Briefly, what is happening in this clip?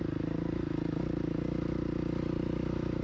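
Dirt bike engine running steadily under way, its note dipping briefly a few times.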